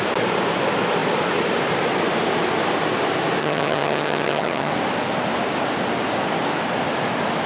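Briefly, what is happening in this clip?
Steady rushing of a swollen, muddy river running fast past the bank, with rapids upstream.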